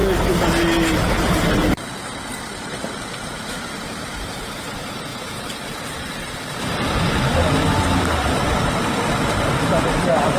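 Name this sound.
vehicle engine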